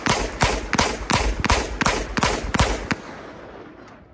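Darra-made Zigana-pattern semi-automatic pistol firing single shots in rapid succession, about ten shots at roughly three a second. The last report fades away over about a second.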